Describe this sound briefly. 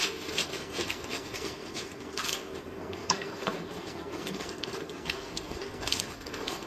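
Crisp crunching of raw lettuce leaves being bitten and chewed, coming in several bursts of rapid crunches, over a steady low hum.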